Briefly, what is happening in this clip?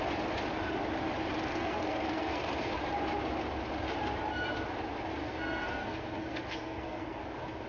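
Class 37 diesel-electric locomotive with its English Electric V12 engine running under power as it moves off light engine.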